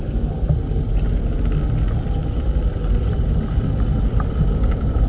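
Boat engine running with a steady low rumble and a faint steady whine above it.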